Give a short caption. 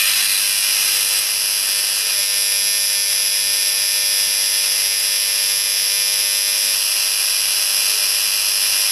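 High-voltage electric discharge arcing through magnesium shavings between two electrodes.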